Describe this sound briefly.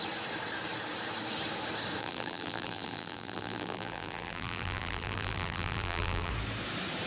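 Metal lathe boring a steel truck axle hub.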